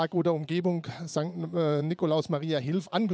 Innstraße, Innsbruck, Österreich - fm vogel Abflug Birdlab Mapping Waltherpark Realities
Canesianum Blasmusikkapelle Mariahilf/St. Nikolaus, vogelweide, waltherpark, st. Nikolaus, mariahilf, innsbruck, stadtpotentiale 2017, bird lab, mapping waltherpark realities, kulturverein vogelweide, fm vogel extrem, abflug birdlab
Innsbruck, Austria, 21 May